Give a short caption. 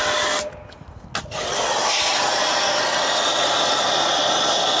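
Pressure washer spraying snow foam through a foam cannon onto a car wheel.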